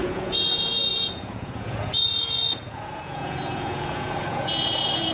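Three short, high-pitched vehicle horn toots, about a half, two and four and a half seconds in, over the steady running of motorcycle engines in traffic.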